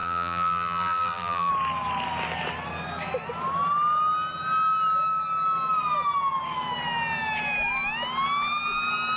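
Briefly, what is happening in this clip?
Police car sirens wailing, with two or more sirens overlapping, each sweeping slowly up and down in pitch.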